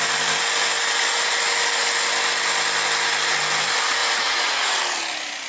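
Corded electric jigsaw running steadily as it cuts through a vinyl floor plank; the sound fades out about five seconds in.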